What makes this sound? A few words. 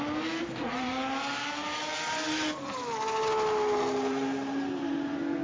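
race car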